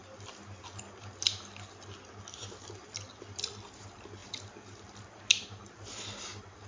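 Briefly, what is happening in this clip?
Close-up mukbang eating sounds: wet mouth smacks and chewing of rice and curry eaten by hand.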